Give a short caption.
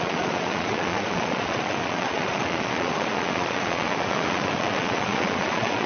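Small waterfall cascading over rocks close by: a steady, even rush of falling water.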